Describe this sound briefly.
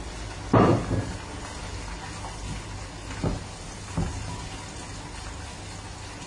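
Salmon steaks sizzling faintly on a hot, covered griddle, a low steady frying hiss.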